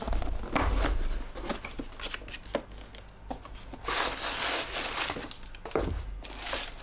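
Tissue paper rustling and crinkling as the wrapping inside a cardboard shoebox is pulled back from a pair of new sneakers, with knocks from the box being handled. The longest, loudest rustle comes about three and a half seconds in.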